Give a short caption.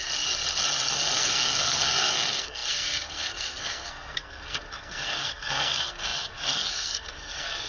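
Wood lathe running with a steady hum while a turning tool works the outside of a spinning claret ash bowl blank, giving a scratchy, hissing cut with scattered ticks.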